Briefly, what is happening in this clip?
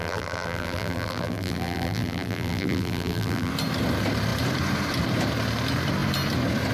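Diesel farm tractor engines running.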